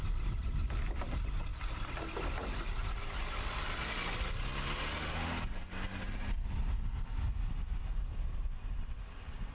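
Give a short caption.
Classic Mercedes-Benz car driving by close up.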